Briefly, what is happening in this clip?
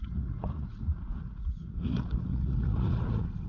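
Canoe being paddled: paddle strokes swishing and splashing through the water, with wind rumbling on the microphone and a few sharp clicks.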